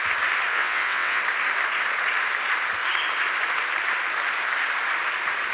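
A large audience applauding steadily in a hall.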